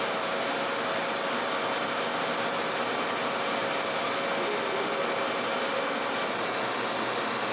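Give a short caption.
Hwacheon T-REX 210 CNC lathe running, a steady hiss and whir with faint steady whining tones as it finish-turns a hardened-steel guide post.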